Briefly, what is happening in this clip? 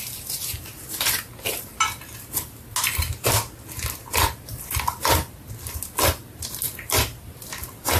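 Thick pink glitter slime with foam beads being squeezed, folded and stretched by hand in a glass dish: a run of sticky, wet clicks and pops.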